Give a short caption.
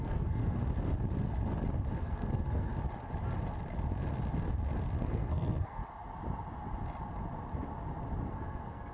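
Wind buffeting the microphone of a camera on a moving road bike, over the rolling rumble of the tyres on the road surface.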